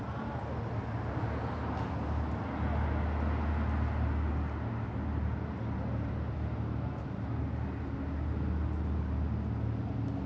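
Steady rumble of road traffic, swelling a little a few seconds in.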